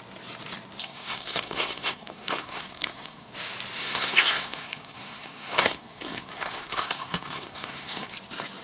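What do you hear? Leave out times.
Corrugated cardboard being torn and peeled apart by hand, its paper layers ripping in irregular strokes, with a few louder sharp rips among softer rustling and scraping.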